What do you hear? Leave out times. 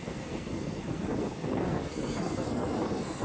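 Passenger train running along the track, heard from an open coach doorway: a loud, steady rumble of wheels on rails mixed with wind rushing past.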